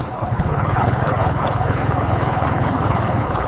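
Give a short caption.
Motorcycle engine running steadily while riding over a rough dirt track.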